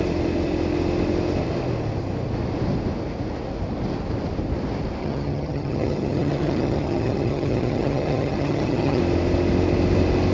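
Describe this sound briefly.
Motorcycle engine running at cruising speed on a highway, with wind rushing past the microphone.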